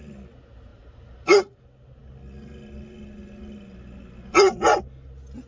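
American Akita barking inside a car's cabin: one loud bark, then two quick barks close together about three seconds later, over the steady low road rumble of the car.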